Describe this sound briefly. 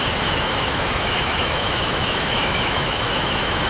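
Night-time insect chorus: crickets trilling steadily at several high pitches.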